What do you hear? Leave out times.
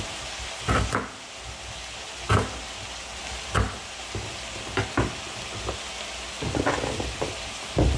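A knife chopping moringa drumsticks on a bamboo cutting board.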